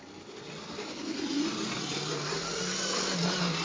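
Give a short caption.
Lima OO-gauge model HST power car running round the track, its small electric motor and wheels giving a loud whirring whine whose pitch wavers.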